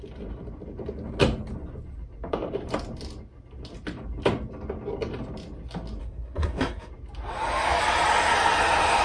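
Several sharp clicks and knocks as a plug and cord are handled at a wall outlet. About three-quarters of the way through, a handheld hair dryer switches on and blows steadily.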